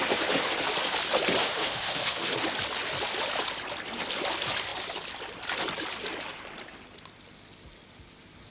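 Water splashing and churning, a dense run of small splashes that dies away about six and a half seconds in.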